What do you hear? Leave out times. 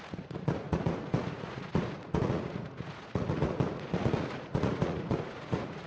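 Professional fireworks display.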